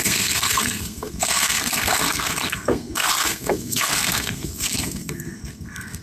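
Water poured over raw chicken pieces in a bamboo basket, splashing and trickling through the weave in several short pours as the cut meat is rinsed by hand.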